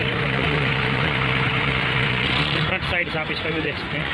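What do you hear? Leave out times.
An engine idling steadily.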